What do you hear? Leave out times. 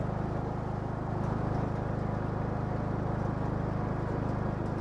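Riding lawn mower's engine running steadily under way, a constant low drone heard close up from on board.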